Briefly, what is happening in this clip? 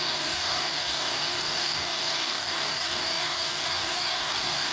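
TimberKing 2000 portable band sawmill running steadily under load, its engine and band blade sawing a slab off a large pecan log.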